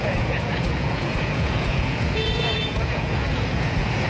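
Street traffic at close range: motorcycle and three-wheeler engines running with a steady low rumble and voices in the crowd. A short horn beep sounds about two and a half seconds in.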